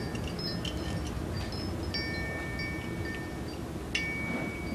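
Hanging glass crystal prisms tinkling as they touch one another, each touch leaving a clear high ring that lasts a second or two; the strongest strikes come about one and a half and three and a half seconds in, with lighter clinks between.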